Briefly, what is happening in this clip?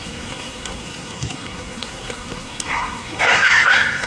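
A dog barking repeatedly.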